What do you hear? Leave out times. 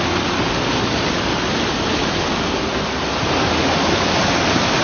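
Mountain river rushing over rocks and small cascades: a steady, even rush of water.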